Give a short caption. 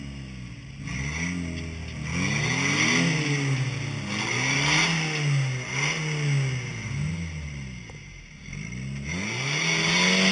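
Rock crawler's engine idling low, with a couple of small blips.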